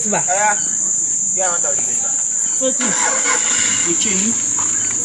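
Crickets trilling in a steady, high-pitched chorus.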